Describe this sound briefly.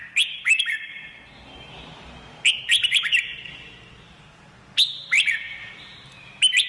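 Red-whiskered bulbul singing.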